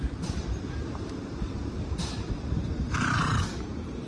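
A short, loud noise from a Shetland pony, about half a second long, about three seconds in, over a low background rumble.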